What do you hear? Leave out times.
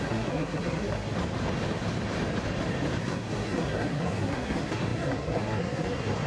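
Empty covered hopper cars of a freight train rolling past, a steady, unbroken clatter and rumble of steel wheels on the rails.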